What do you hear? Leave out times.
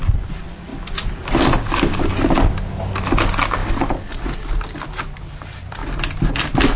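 Vacuum brake booster being forced into place at the firewall by hand: irregular clattering, knocking and rubbing as the metal housing bumps and scrapes against the firewall, hoses and wiring, with heavy low thumps.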